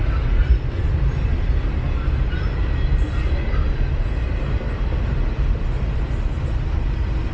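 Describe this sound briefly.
Double-stack intermodal container freight train rolling past at trackside.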